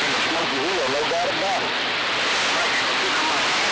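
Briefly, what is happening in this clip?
CB radio receiver on channel 28 bringing in a distant skip station: an unintelligible, warbling voice buried in loud, steady static.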